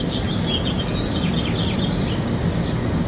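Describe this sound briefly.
Outdoor ambience: birds chirping in short, repeated calls over a steady low rumble.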